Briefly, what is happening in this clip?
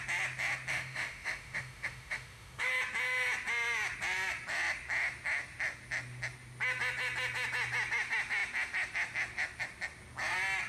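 RNT Daisy Cutter single-reed duck call blown in rapid strings of mallard hen quacks, several runs separated by short pauses, some of them falling in pitch from note to note.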